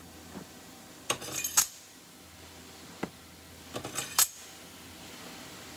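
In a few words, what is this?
metal parts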